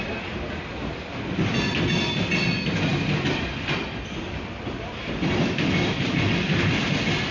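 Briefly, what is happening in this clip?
Railcars rolling slowly past close by, an Amtrak passenger train alongside a CSX coal train.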